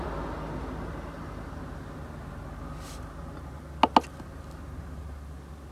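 Diesel air heater starting up, a steady low hum from its running fan and pump. Two quick clicks about four seconds in come from buttons pressed on the charge-controller display.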